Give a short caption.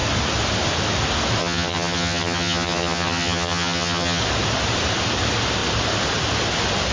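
Steady rush of stream water spilling over rocks, an even unbroken noise throughout.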